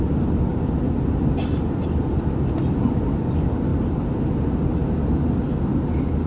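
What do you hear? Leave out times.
Steady low roar of an Airbus A320 cabin in flight, engine and airflow noise.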